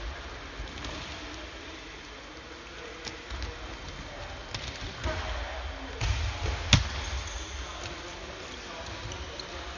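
Dull thuds and scuffs of wrestlers' bodies and feet on a wrestling mat, with a sharper crack about six and a half seconds in, the loudest moment, over background voices.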